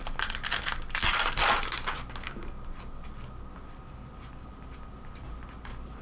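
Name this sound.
foil wrapper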